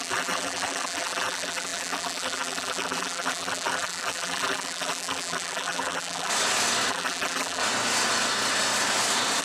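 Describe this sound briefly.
Whirlpool Cabrio electric clothes dryer running mid-cycle, a steady, unbroken drone with a low hum under it. It is running very noisy, a noise the owner takes as a sign that it needs repair.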